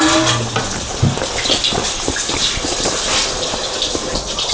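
Close-miked wet chewing: soft, irregular mouth clicks and smacks of someone eating.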